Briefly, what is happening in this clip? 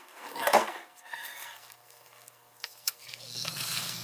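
Submersible sump pump being tested by lifting its float switch by hand.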